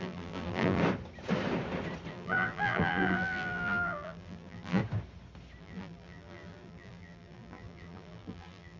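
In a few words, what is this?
rooster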